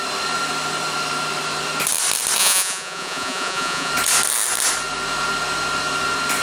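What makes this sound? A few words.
MIG welder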